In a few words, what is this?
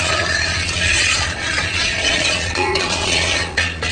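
ladle stirring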